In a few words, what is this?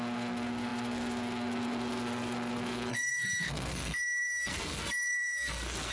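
microwave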